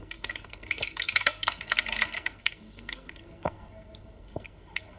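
A person gulping iced tea from a glass mug, heard up close: a dense run of quick wet swallowing and liquid sounds in the first half, then only a few scattered ones.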